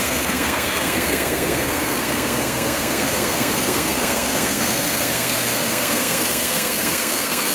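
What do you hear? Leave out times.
John Deere 43 corn sheller running as popcorn ears are fed in: a loud, steady mechanical din of ears being shelled and cobs rattling through, with the two-cylinder John Deere 720 tractor that drives it running underneath.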